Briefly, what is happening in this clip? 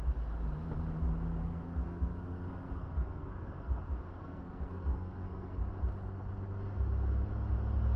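Car engine and road noise heard from inside the cabin, with a heavy low rumble; the engine's pitch rises several times as the car accelerates.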